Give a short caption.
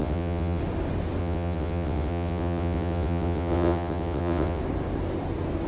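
Moscow Metro train pulling away from a station and running into the tunnel, heard from inside the car: a steady low hum.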